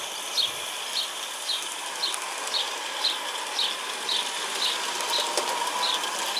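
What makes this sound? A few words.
model steam train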